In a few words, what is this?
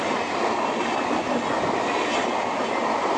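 train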